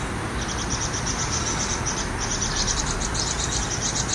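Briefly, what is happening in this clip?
Outdoor insects buzzing in repeated short, high-pitched bursts, with a few brief bird chirps.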